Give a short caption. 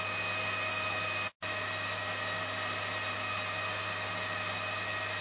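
Metal lathe running while turning an aluminium alloy spinner blank: a steady hum with several steady whining tones.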